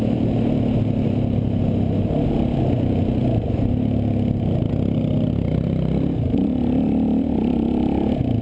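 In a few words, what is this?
quad engine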